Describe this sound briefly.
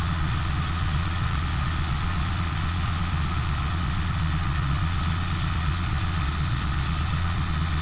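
Heavy construction machine's diesel engine running steadily with a deep, even drone.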